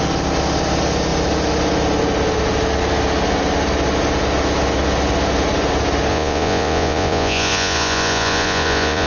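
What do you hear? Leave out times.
Kintetsu 8600-series electric train standing at an underground station platform, its onboard equipment humming steadily.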